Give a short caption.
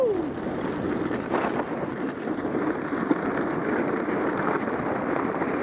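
Zipfy plastic mini-luge sled sliding fast down a packed-snow track: a steady hiss and rumble of the sled on the snow, mixed with wind on the microphone.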